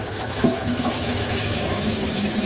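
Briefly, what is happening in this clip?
Tap water running into a plastic bottle over a stainless steel sink while it is rinsed with fresh water.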